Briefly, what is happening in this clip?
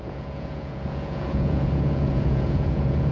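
Car engine and tyre noise heard inside the cabin while driving on a highway: a steady drone with a strong low hum.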